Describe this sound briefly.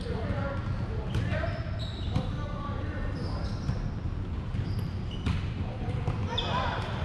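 Volleyballs being hit and bouncing: scattered sharp smacks through the stretch, over indistinct players' voices and calls and a steady low rumble.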